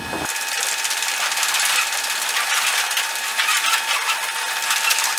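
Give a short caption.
Many feet running and thudding on a wooden gym floor as a crowd of students hurries to desks.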